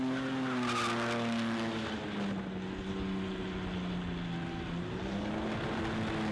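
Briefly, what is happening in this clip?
BMW E36 saloon doing burnout donuts: engine held at high revs with the rear tyres spinning and squealing, its pitch dipping and climbing back several times as the throttle is worked.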